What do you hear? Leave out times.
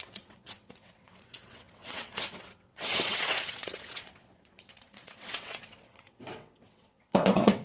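Paper sheet crinkling and rustling as hands roll a raw meatloaf in it and peel it off onto a metal baking sheet.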